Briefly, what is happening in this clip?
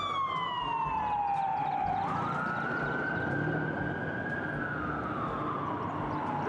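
Ambulance siren on a slow wail.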